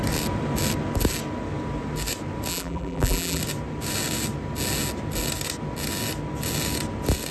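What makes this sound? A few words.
welder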